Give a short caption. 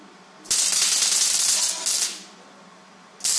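Electric arc welding a steel nut onto a steel tube.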